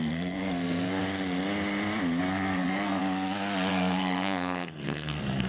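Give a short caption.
Motocross dirt bike engine revving, its pitch wavering up and down as the throttle is worked through the sand.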